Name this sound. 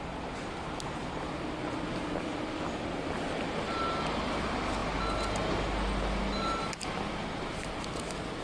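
traffic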